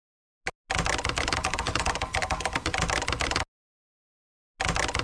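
Typing on a computer keyboard: two single clicks, then a fast run of keystrokes about half a second in lasting nearly three seconds, and a shorter run of keystrokes near the end.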